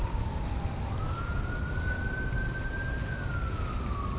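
An emergency vehicle siren wailing: a single tone slides slowly down, jumps back up about a second in, climbs slowly and falls again. A steady low rumble runs underneath.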